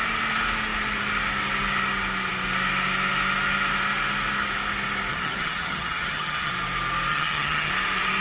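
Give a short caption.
Ski-Doo Grand Touring snowmobile's two-stroke engine running under way at trail speed, its pitch drifting gently up and down.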